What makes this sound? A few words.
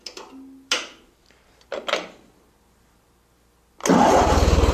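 tractor engine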